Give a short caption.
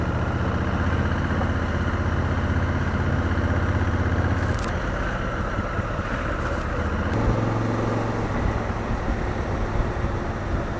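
Motorcycle engine running at road speed, heard from on the bike with wind and tyre noise. The engine note changes pitch a couple of times as the throttle changes.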